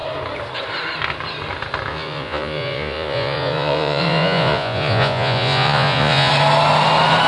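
Mitsubishi Lancer Evolution rally car at full throttle on a gravel stage, its engine climbing in pitch and dropping back at each gear change, growing louder as it approaches.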